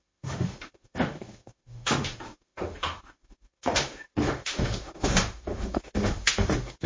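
An interior door being opened and handled: an irregular run of knocks and bumps, about two or three a second, busiest in the second half.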